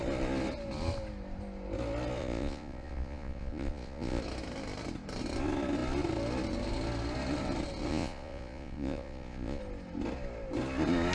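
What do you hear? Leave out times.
Yamaha IT 200 two-stroke dirt bike engine being ridden hard off-road, its revs rising and falling over and over, with short drops as the throttle is shut, along with rattling and scraping.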